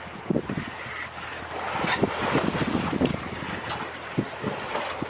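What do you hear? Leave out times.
Wind on the microphone and water against a fishing boat at sea, over a steady low hum from the boat, with many short irregular knocks and clicks.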